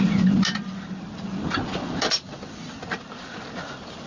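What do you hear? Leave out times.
Liquid poured from a plastic bottle into the filler of a model steam locomotive's side tank.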